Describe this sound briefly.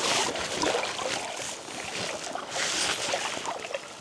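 Someone wading through a shallow stream in waders, the water sloshing around the legs in irregular swishes.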